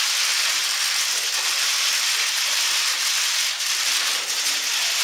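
Many camera shutters firing in rapid bursts at once, a dense, steady clatter of clicks that cuts off near the end.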